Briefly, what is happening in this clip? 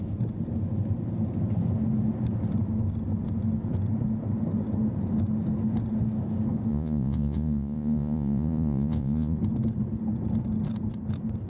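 A car driving on city streets: steady engine and road rumble with a constant low hum and scattered faint clicks.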